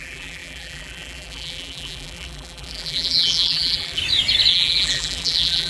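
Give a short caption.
Birdsong.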